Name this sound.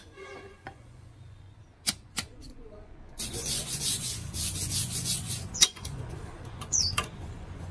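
drill press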